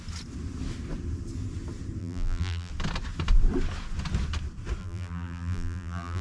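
Fabric rustling and shuffling as a jacket and blankets are gathered up and spread over a bed, with a few short knocks and scrapes, the loudest about halfway through.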